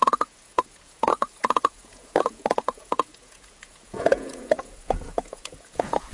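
Underwater gurgles and pops of water and air bubbles around the action camera's waterproof housing just below the surface, coming irregularly several times a second, with a longer, denser gurgle about three and a half seconds in.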